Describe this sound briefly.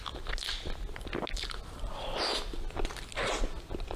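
Close-miked chewing of a soft steamed bun: a run of small mouth clicks.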